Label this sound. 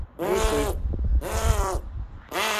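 chimpanzee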